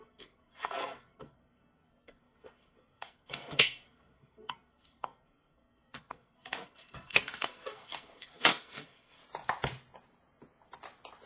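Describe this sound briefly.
Trading-card packs being torn open and cards and box handled: crinkling of foil wrappers with sharp clicks and taps.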